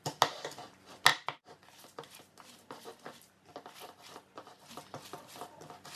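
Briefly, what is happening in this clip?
Hands mixing and squeezing raw minced pork with chopped vegetables in a ceramic bowl.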